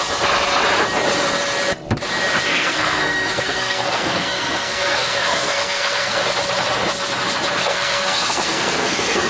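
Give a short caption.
Pressure washer spraying water, a steady hiss that cuts out briefly a few times.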